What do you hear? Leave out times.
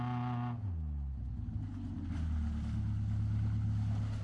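Engine of a lifted off-road car revving hard while driving through deep mud.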